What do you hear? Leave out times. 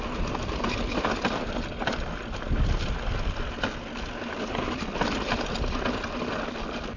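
Mountain bike being ridden on a dirt trail: tyres rolling and crunching over gravel with the drivetrain rattling and clicking, and wind buffeting the microphone in heavy low gusts.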